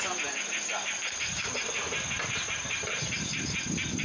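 Outdoor ambience: a rapid, even chirping, about five chirps a second, with a few gliding calls near the start and a low rumble coming in about halfway.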